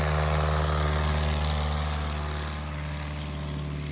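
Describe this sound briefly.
Light aircraft piston engine and propeller running.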